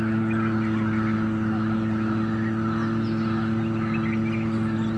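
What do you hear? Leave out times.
A man's long, steady nasal hum held at one low pitch through a single breath out: the bee-like humming of Bhramari pranayama. Faint bird chirps sound behind it.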